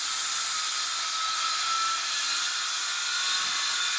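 Ryobi R18CS cordless circular saw running steadily, most likely cutting timber: an even hiss with a faint steady whine.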